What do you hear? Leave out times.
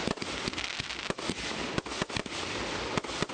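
Fireworks display at close range.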